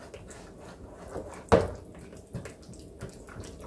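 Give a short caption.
Metal spoon stirring thick flour batter in a bowl: soft, irregular wet clicks and slaps.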